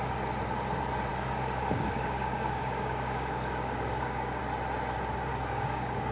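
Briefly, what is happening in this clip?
A car running steadily.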